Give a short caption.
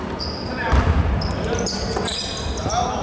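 Basketball bouncing on a wooden court during play, with players' voices calling out, echoing in a large hall.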